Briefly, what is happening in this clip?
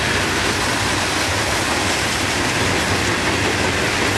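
Florida East Coast Railway freight train of boxcars and covered hoppers rolling past close by, its wheels running on the rails in a steady, unbroken noise.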